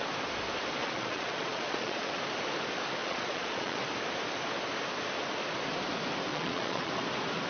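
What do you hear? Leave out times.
Rocky river rushing over boulders and small cascades: a steady, even rush of water.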